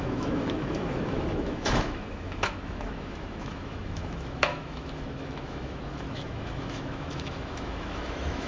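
City street ambience: a steady low rumble of traffic, broken by three short sharp knocks about one and a half, two and a half and four and a half seconds in, the first the loudest.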